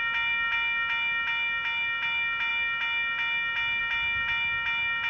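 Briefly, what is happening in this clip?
Railroad grade-crossing warning bell ringing on and on in a steady, rapid, even dinging: the signal that a train is approaching and the gates are down.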